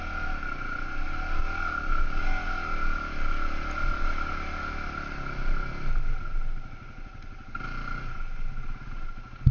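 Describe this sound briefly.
Dual-sport motorcycle engine running on a rough trail, revving up and easing off.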